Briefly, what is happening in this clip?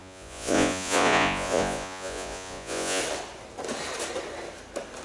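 Kicks and punches landing on round padded glove-mitts held up as targets: irregular dull thuds.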